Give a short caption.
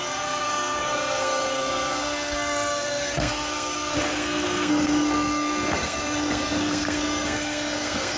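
Vertical hydraulic clothes baler's electric motor and hydraulic pump running with a steady hum.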